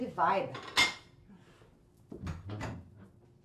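Kitchen clatter of dishes and cupboards: plates set down and knocked on a counter, with a sharp clack about half a second in, a few knocks near the middle and one more near the end.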